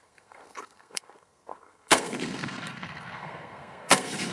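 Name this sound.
rifle gunshot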